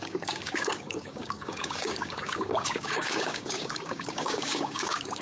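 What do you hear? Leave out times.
A hand swishing and splashing through a tub of water.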